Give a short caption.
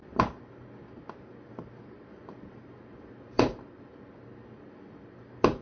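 Clicks and taps of a small screwdriver working screws into a 3D-printed plastic speaker case while the case is handled.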